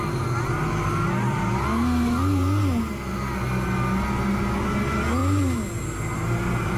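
Electric motors and Master Airscrew 11x10 propellers of a large RC hovercraft running at speed. The propeller whine rises and falls twice as the twin thrust motors are throttled up and back, over a steady hum from the lift fan.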